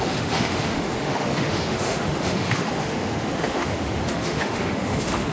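Steady rushing water, with scattered short sharp ticks and splashes over it.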